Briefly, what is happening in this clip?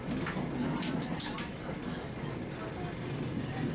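Steady low rumble inside a moving Class 171 Turbostar diesel multiple unit, from its underfloor diesel engines and wheels on the rails.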